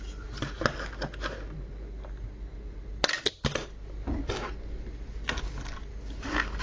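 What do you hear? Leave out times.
Hard plastic toy pieces, a car launcher, ramp and ring, being handled and set down on a table: irregular clicks and knocks.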